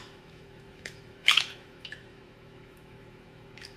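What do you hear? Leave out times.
A raw egg being knocked against a white ceramic bowl and cracked open.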